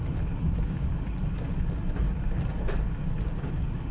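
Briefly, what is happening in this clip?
Boeing 777-200ER cabin noise during the landing: a loud, steady low rumble.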